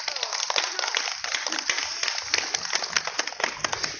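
Audience applauding, a dense patter of claps with voices mixed in, dying away near the end.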